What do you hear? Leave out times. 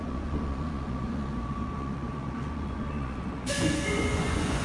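Tokyo Metro subway car running, heard from inside: a steady low rumble with a thin high whine.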